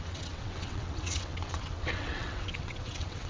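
A hand pressing and crumbling a ball of damp groundbait down into an ice-fishing hole: soft squelching and crackling with scattered small clicks.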